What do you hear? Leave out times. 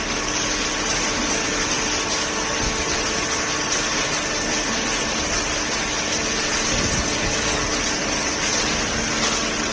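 Horizontal waste-paper baler running with its inclined feed conveyor.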